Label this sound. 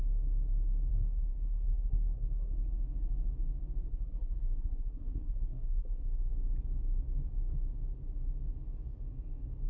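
car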